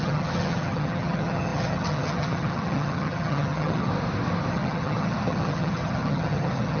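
A marker writing on a whiteboard, a few faint short strokes, over a steady low background rumble.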